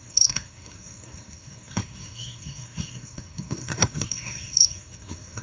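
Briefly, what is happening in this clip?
Japanese burrowing cricket (Velarifictorus micado) calling.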